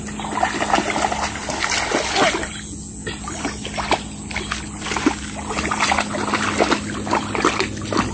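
A small child's sneakered feet splashing through a shallow creek as he wades, in uneven steps that come in clusters.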